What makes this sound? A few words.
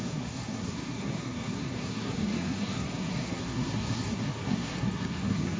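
go-kart engine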